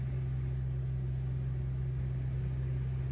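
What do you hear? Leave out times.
Steady low engine and road drone heard from inside a vehicle's cabin while it drives along a highway.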